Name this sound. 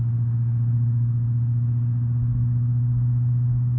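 vehicle engine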